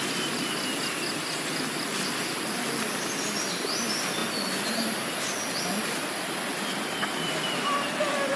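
Outdoor ambience by a forest river: a steady hiss of background noise with faint, scattered bird chirps.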